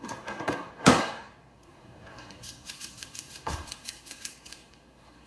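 Metal kitchen utensils clattering in a drawer as someone rummages through it, with one loud clank about half a second in. A dull knock comes about three and a half seconds in, among lighter clicking.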